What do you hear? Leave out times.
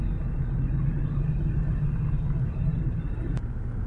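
Steady rumble of a car's engine and tyres heard from inside the cabin while driving.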